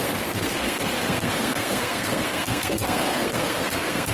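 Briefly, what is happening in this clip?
Rain falling steadily.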